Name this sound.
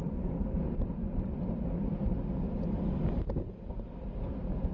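wind noise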